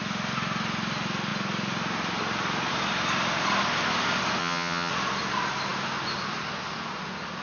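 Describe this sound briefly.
Outdoor garden ambience of several birds chirping and calling.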